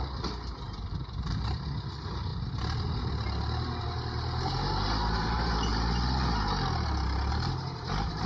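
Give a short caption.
Ford farm tractor's diesel engine working under load as its front dozer blade pushes soil, the engine note rising and falling.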